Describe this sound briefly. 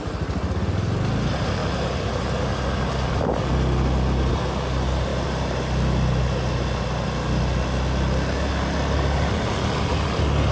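Motorcycle engine running under way.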